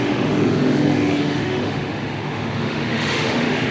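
Traffic on a busy city avenue: cars and motorcycles driving past in a steady engine drone.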